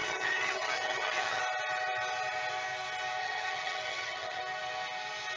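Diesel freight locomotive's multi-chime air horn sounding one long, steady blast, a chord of several held notes, over the passing train.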